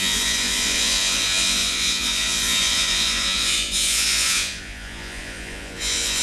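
Steady high-pitched hiss with no speech. It cuts out for a moment at the start and again for over a second about four and a half seconds in.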